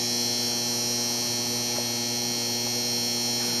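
A steady electrical hum with a buzzy edge and a thin high whine, holding the same pitch and level the whole time.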